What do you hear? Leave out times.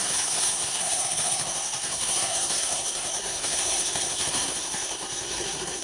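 Fichtel & Sachs 250 cc single-cylinder two-stroke engine running on a test bench, its finned fan flywheel spinning. It is running on sprayed-in brake cleaner and oil spray with the carburettor not yet overhauled.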